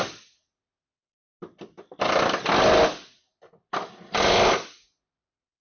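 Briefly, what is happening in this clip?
Cordless impact wrench hammering bolts tight in three short bursts, the last two led in by a few quick trigger blips.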